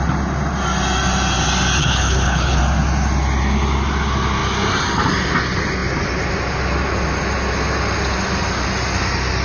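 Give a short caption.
Tata Hitachi tracked excavator's diesel engine running steadily while it digs.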